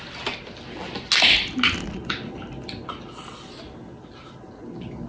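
A drink can's pull tab popped open about a second in, a sharp crack with a short fizzing hiss, followed by a few light clicks as the can and straw are handled. Quiet sipping through a plastic straw near the end.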